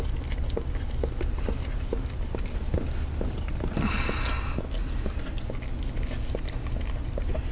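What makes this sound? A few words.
dog licking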